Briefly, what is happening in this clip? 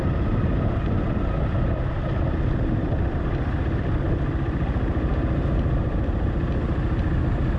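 Car driving on a street: a steady low rumble of engine and tyre noise.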